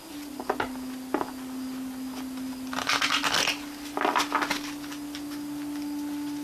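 A deck of oracle cards being shuffled by hand: a few light taps, then two quick flurries of clicking cards about three and four seconds in. A faint steady low tone sounds underneath, dipping slightly in pitch for a couple of seconds and stopping just before the end.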